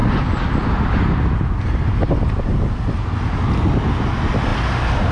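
Wind buffeting the microphone as a steady, loud low rumble, with road traffic going past.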